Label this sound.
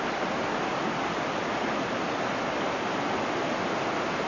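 stream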